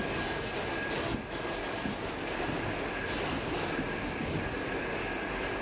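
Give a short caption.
R68 subway car running between stations, the steady rumble and clatter of wheels on rail under a steady high whine from its traction motors, which are severely whining.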